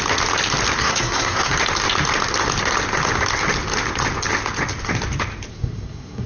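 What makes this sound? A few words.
applause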